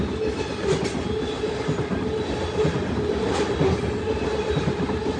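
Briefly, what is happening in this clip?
Freight coal cars of a BNSF coal train rolling past close by: a steady rumble of steel wheels on rail with scattered clicks over the joints and a steady whining tone from the wheels.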